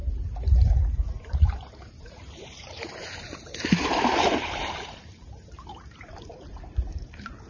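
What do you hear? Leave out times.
Muddy floodwater sloshing and trickling around a person wading through it.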